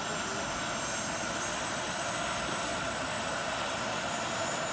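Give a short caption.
Giant-scale AH-64 Apache model helicopter's turbine engine running on the ground with its rotors turning.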